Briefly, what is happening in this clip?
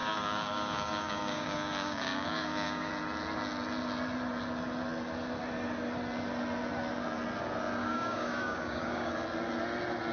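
Several 50 hp outboard motors on racing tunnel hull boats running at speed. Their high engine notes overlap and waver in pitch.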